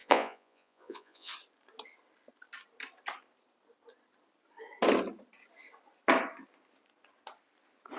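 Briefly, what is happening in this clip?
Irregular short knocks and clicks of kitchen items being handled during food preparation, with a few louder knocks scattered through.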